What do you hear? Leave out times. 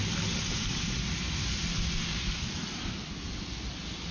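Oil-coated sliced mushrooms and onions tipped onto a hot perforated nonstick pan on a preheated gas grill.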